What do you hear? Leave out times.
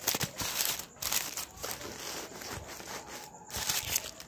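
Packing material crinkling and rustling in irregular bursts as hands rummage inside a new PU leather tote bag.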